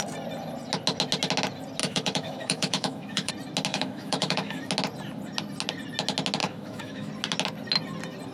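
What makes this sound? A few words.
mallet and chisel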